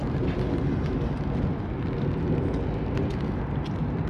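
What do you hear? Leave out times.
Steady outdoor city ambience in rain: a low, even rumble of distant traffic and city noise, with faint light ticks of rain scattered through it.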